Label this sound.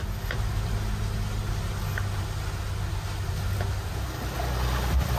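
outboard motor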